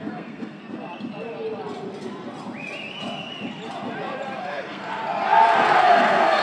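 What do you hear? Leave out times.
Handball game sounds: players' shoes squeaking on the court floor and the ball bouncing, over crowd noise.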